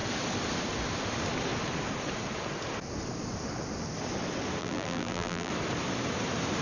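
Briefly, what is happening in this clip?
Loud, steady rush of whitewater rapids close around a kayak, with spray splashing over the boat and wind noise on the microphone.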